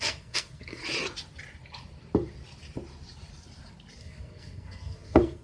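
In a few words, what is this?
sandpaper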